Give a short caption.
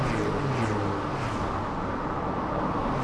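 Steady road and tyre noise of a car driving on a highway.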